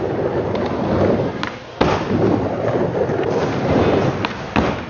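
Skateboard wheels rolling through a wooden bowl, with sharp clacks of the board striking: a loud one about two seconds in and two more near the end.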